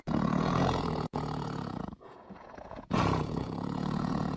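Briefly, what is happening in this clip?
Tiger roaring: four loud, deep calls.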